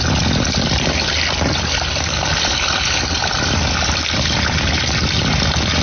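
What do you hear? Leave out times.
Water running steadily, with a few faint clicks over it.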